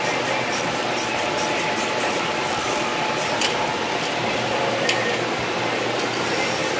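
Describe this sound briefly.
Aviation snips cutting notches in thin white sheet-metal trim, a few short sharp snips over a steady machine hum in the background.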